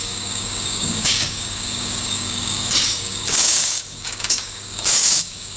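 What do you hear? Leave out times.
Errepi Vittoria 1600 automatic roll-winding machine running: a steady hum under a high-pitched whine.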